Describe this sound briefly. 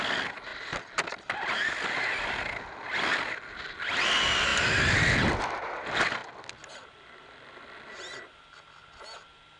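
On-board sound of an XTM XT2E electric RC buggy driving on tarmac, recorded by a keychain camera on the car: a motor whine rising and falling with the throttle over rough tyre and wind noise.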